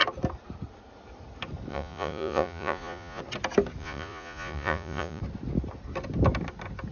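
Scattered plastic clicks and knocks as a tail-light bulb socket is worked into its housing to line up its grooves. A sharper click comes near the end as the socket goes in.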